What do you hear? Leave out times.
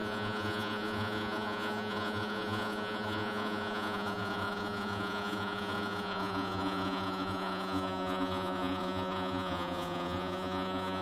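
Electric motor and propeller of a Swift II FPV plane, heard faintly through its small onboard microphone.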